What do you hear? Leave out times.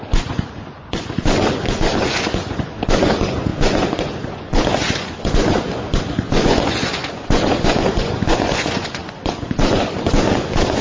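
Fireworks going off without a break.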